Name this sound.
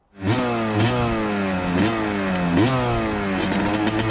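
dirt bike engine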